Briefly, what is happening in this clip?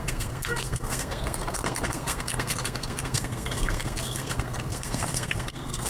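Close-miked eating by hand: wet chewing and mouth clicks, and fingers working rice and egg curry on a steel plate, making many small crackling clicks. A steady low hum runs underneath.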